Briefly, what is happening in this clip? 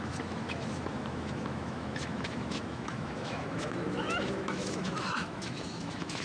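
A few sharp pops of tennis balls struck by rackets and bouncing on a hard court, scattered through.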